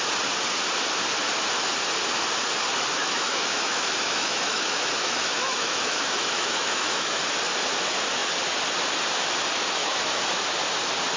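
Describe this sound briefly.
Iguazu Falls: a massive waterfall plunging close by into its gorge, a loud, steady, unbroken rush of falling water.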